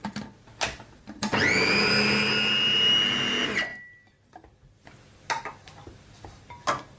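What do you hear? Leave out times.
Panasonic food processor chopping cooked chickpeas: a few short pulses, each spinning up with a rising whine.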